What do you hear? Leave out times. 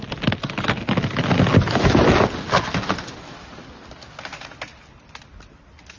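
Dead tree cracking and splintering as it is pushed over.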